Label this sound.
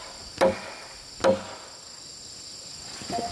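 machete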